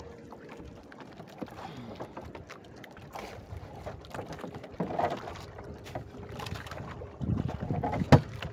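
Small wooden outrigger boat on the water: light knocks and handling noise against wind on the microphone, with one sharp loud knock near the end.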